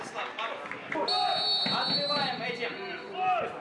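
Referee's whistle blown once, a long steady blast of about two seconds that fades out, signalling the kick-off, with voices around it.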